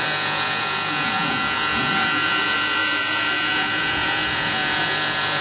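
Tormach PCNC 1100 CNC mill cutting a round part on a waterline roughing pass at 48 inches a minute. The spindle and cutter make a steady whine under the even hiss of flood coolant spraying onto the work.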